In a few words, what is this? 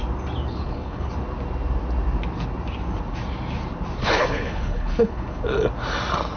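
dog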